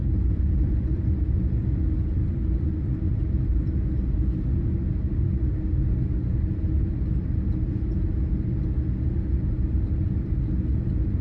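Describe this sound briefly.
Steady low rumble of a Boeing 787-8 jet airliner, its engines and rushing air running evenly without a break.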